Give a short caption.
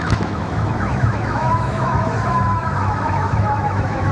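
Fireworks display.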